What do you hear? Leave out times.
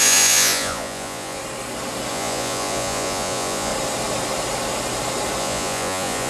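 Festool plunge-cut track saw running and cutting into a camphor wood slab in three runs.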